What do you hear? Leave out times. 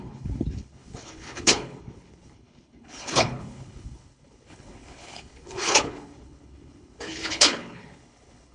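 Sheet-metal Y diverter valve on a pneumatic conveying duct being switched back and forth by its pull cables.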